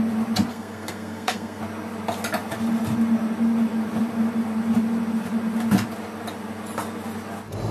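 Steel spatula scraping along a stainless-steel ice cream roll pan while rolling up frozen ice cream, with a handful of sharp metal-on-metal clicks over a steady hum. The hum drops to a lower pitch near the end.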